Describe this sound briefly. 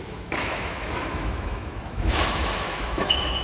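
Badminton rackets striking a shuttlecock during a fast rally.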